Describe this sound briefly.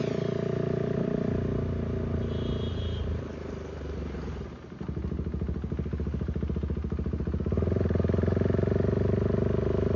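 Husqvarna Svartpilen 401's single-cylinder engine running under way, heard from the handlebars, with its pitch dropping and climbing again at several gear changes.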